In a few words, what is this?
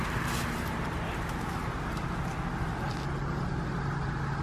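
background hum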